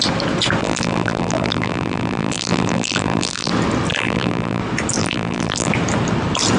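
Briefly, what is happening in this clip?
Footsteps: scattered sharp crunches and clicks over a low steady background.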